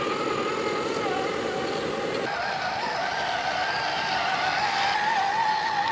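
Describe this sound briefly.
Radio-controlled scale trucks' electric motor and gear drivetrains whining as they crawl over the trail, with a wavering pitch that rises and falls with the throttle.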